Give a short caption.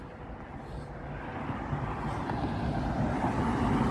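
A vehicle passing close at highway speed.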